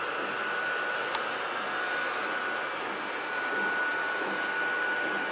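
3D printer's stepper motors running through the auto-home routine, driving the Z-axis bed supports: a steady high whine over a machine hiss, dropping slightly in pitch about halfway through.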